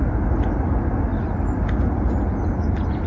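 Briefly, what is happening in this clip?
Outdoor ambience: a steady low background rumble with faint, scattered high bird chirps.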